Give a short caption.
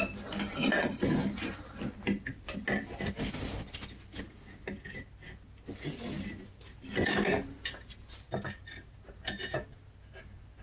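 Snowmobile flywheel being worked onto the crankshaft over the stator by gloved hands: scattered metal rubbing and small clinks as it is lined up with the key and seated.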